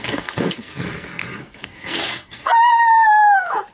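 Paper gift bags and tissue paper rustling as a present is unwrapped, then a young woman's high-pitched excited squeal lasting about a second, held and then sliding down in pitch at the end.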